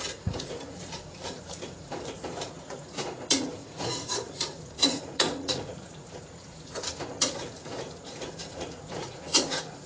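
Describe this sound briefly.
Perforated metal spatula scraping and knocking against a metal kadai in irregular strokes as a thick onion-tomato-curd masala is stirred while it fries (bhuna).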